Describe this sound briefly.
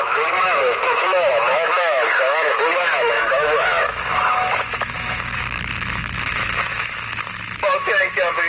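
Voices received over a CB radio's speaker, thin and band-limited under constant static.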